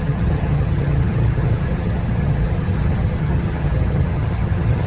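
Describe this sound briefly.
Beechcraft Musketeer's piston engine and propeller droning steadily in flight, heard from inside the cabin.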